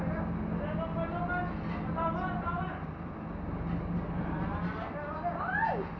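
Truck-mounted hydraulic crane's engine running steadily with a low hum, under men's voices talking and calling out; a rising call near the end is the loudest moment.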